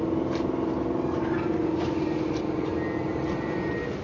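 Small wooden boat's engine running steadily, a low pitched droning hum with a fast even pulse, easing off slightly near the end.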